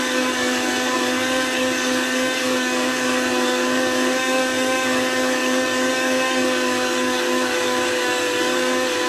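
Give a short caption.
Sharp blender motor running steadily at speed, grinding rolled oats into fine flour in its jar: a continuous motor whine over a noisy rush, its pitch wavering slightly.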